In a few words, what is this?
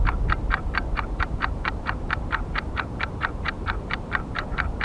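ticking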